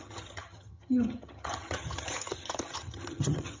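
Thin protective wrap around a new laptop crinkling as it is handled and pulled, a dense run of crackles from about one and a half seconds in until near the end.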